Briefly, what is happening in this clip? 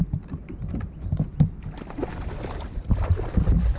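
Sounds of a fishing kayak: a quiet steady hiss.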